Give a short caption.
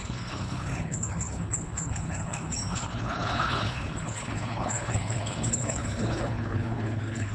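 Busy street traffic led by the steady low hum of auto-rickshaw engines running close by.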